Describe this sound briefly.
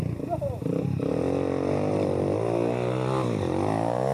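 Several small dirt-bike engines running in low gear, their pitches rising and falling against one another as the bikes work down a steep slope.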